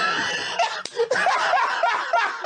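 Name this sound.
laughter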